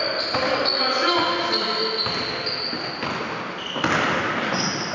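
Basketball bouncing on a hardwood gym floor, with echoing voices and short high squeaks through the hall.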